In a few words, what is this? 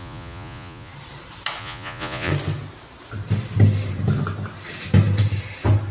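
spray lance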